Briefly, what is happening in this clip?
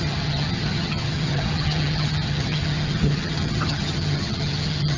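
Cabin noise of a Boeing 787 Dreamliner rolling along the runway after landing: a steady low rumble of engines and wheels, with faint ticks and rattles.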